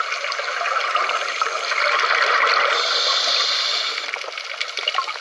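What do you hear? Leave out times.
Scuba diver's regulator underwater.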